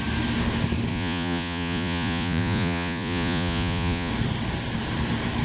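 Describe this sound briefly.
Tractor engine running steadily.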